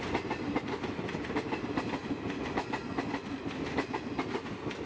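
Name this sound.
passing train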